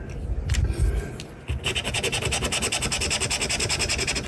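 A coin scratching the coating off a scratch-off lottery ticket in quick, even back-and-forth strokes, starting about two seconds in after a couple of soft knocks.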